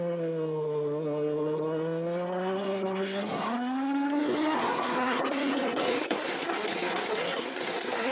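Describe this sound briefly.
Onboard sound of an MV Agusta Brutale's engine at racing pace, its pitch climbing under throttle and falling off into corners in long smooth sweeps several times.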